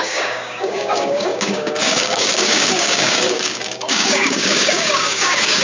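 Plastic packaging wrap crinkling and rustling as a new sewing machine is unwrapped from its box, in two loud bouts, the first starting about two seconds in and the second about four seconds in, with voices underneath.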